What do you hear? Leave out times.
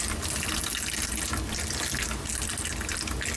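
Oat drink sloshing inside a small carton as it is shaken hard by hand: a faint, rapid, irregular swishing of liquid.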